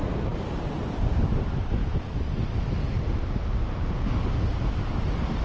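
Water rushing and churning through a dam's open spillway gates, a loud steady roar, with wind buffeting the microphone.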